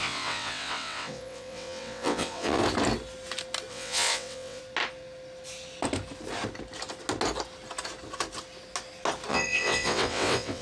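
A power sanding disc's whine falling as it spins down, then the clicks and clatter of tools being handled: a plastic drill-bit case opened and steel drill bits knocked and rattled in it, with a few short ringing clinks.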